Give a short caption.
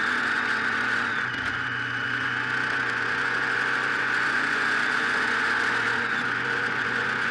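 Motorcycle engine running on the move, its pitch rising and falling with the throttle, under a steady rush of wind on the camera microphone.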